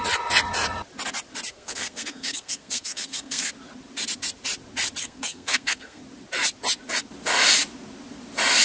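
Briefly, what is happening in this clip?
Airbrush hissing as it sprays paint.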